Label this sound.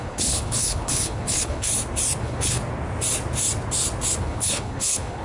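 spray paint can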